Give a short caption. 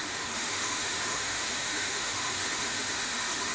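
Proto-Trak L2 CNC lathe taking an automatic roughing pass on a propeller shaft.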